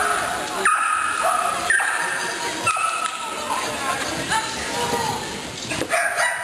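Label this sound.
dog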